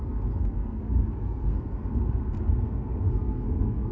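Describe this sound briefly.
Cabin noise of a Boeing 737 taxiing: a steady low rumble from the jet engines at taxi power and the wheels rolling over the taxiway, heard from inside the cabin by the window, with a faint steady hum over it.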